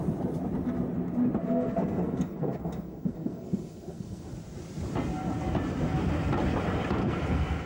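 Steam-hauled train moving along the track: a low rumble with wheels clicking over the rail joints, easing off about three and a half seconds in and building again.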